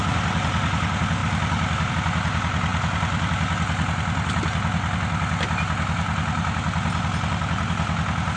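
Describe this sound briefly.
Tractor engine running steadily at a constant note while it tows a load of felled birch trees.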